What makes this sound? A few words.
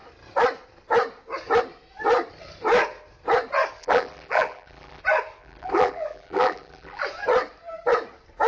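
dog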